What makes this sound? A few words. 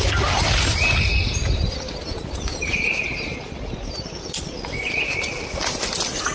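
bird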